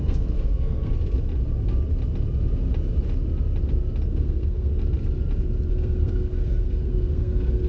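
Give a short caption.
Cabin noise of a CRJ-900 regional jet during its takeoff roll and initial climb: a steady, deep rumble.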